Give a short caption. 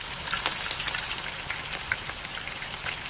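Shrimp frying in hot cooking oil in a pan: a faint, steady sizzle dotted with scattered small crackles and pops.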